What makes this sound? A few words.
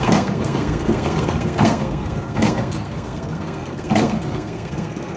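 press machine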